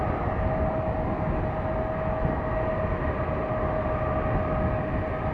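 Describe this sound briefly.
Lockheed C-5A Galaxy's four General Electric TF39 turbofans running at taxi power: a steady high whine over a low rumble.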